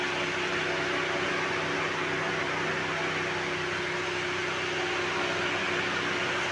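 Steady machine hum with an even hiss, unchanging throughout.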